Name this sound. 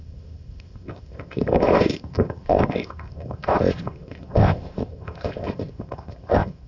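swallowing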